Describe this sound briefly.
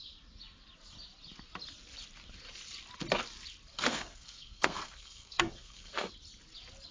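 Metal ladle stirring sauce in a large metal cooking pot and knocking against the pot.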